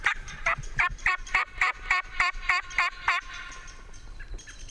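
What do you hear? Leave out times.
Turkey calling.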